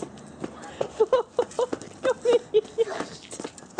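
A person's voice making a quick run of short, same-pitched vocal sounds, about eight in a row, without clear words.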